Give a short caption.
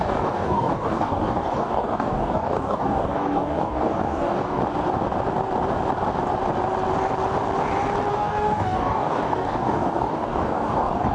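Late Model Stock race car's V8 engine heard from inside the car at racing speed.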